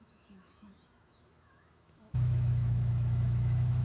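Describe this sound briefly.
A small kitten meowing a few times, thin rising and falling calls.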